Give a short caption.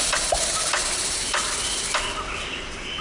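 Forest ambience.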